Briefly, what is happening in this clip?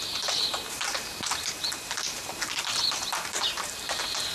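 Yellow-tailed black cockatoos feeding in a tree: a dense, irregular run of sharp cracks and snaps as they chew and tear at seed pods and twigs, with faint short chirps now and then.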